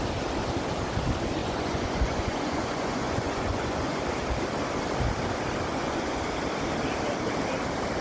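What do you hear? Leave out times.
Eagle Falls waterfall rushing steadily, a continuous roar of falling water, with irregular low thumps under it.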